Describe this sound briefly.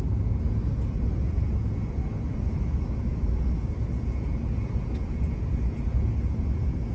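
Steady low rumble of a Shinkansen bullet train running at speed, heard inside the passenger cabin.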